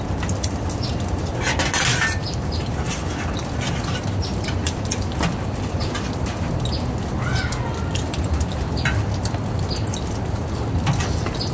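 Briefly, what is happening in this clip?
Eating sounds around a shared metal tray of chicken curry: small clicks and smacks of hands and a spoon against the metal.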